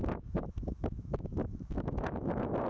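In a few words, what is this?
wind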